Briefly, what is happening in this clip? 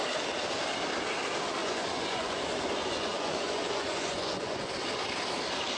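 Steam-hauled excursion train running on the track, heard from aboard beside a coach: a steady, loud running noise of wheels on rails.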